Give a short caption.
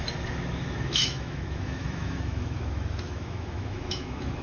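Scattered metallic clinks and taps of hand tools and metal parts against a scooter engine's cylinder head during assembly.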